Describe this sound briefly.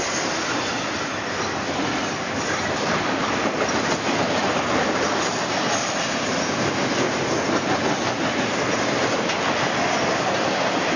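Double-stack intermodal train's loaded well cars rolling past close by.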